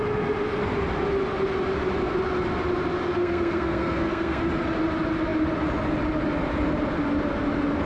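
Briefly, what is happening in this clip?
Moskva-2020 metro train pulling out of a station: the traction drive whines and the wheels rumble as it picks up speed.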